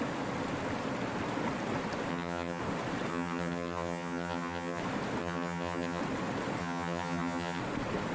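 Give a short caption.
Small rocky mountain creek flowing: a steady rush of water over stones.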